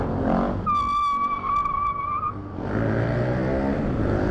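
Honda XRE300's single-cylinder engine running as the bike rides along, easing off about a second in while a sharp, steady high squeal sounds for nearly two seconds, then pulling again.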